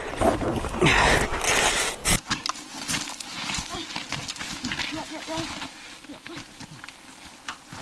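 Wordless voice sounds from the riders, then a single sharp knock about two seconds in, followed by quieter shuffling and footsteps on gravel.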